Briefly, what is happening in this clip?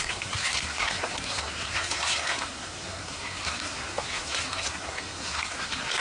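Hands groping through shallow muddy water and mud to feel for fish: irregular small splashes, sloshes and squelches.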